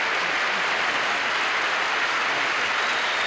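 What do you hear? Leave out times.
Large audience applauding steadily in a standing ovation, a dense, unbroken wash of clapping.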